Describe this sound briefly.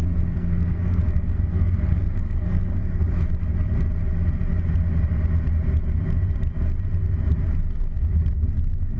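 Car engine and road noise heard from inside the cabin while driving.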